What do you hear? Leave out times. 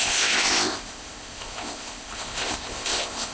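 Spatula folding and scraping macaron batter, sifted almond flour and powdered sugar being worked into meringue, against the sides of a glass mixing bowl. It makes irregular swishing scrapes.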